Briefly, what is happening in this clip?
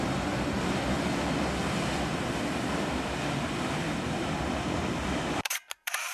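Steady rumble and water wash of a passing inland motor tanker, with wind on the microphone.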